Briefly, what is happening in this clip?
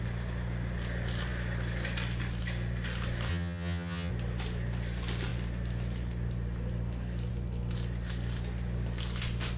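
Wrapped trading-card packs handled and stacked on a desk, their wrappers crinkling with irregular light clicks, over a steady low hum.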